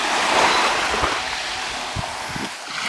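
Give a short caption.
Small waves washing and breaking on the beach, with wind buffeting the microphone.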